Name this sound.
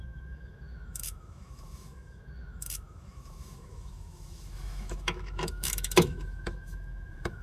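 brake fitting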